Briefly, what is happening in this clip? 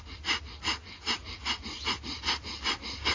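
A woman's rapid, rhythmic breathwork breathing.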